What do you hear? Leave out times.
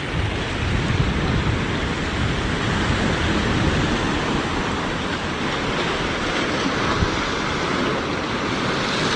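Sea waves washing against a rocky shore, with wind buffeting the microphone.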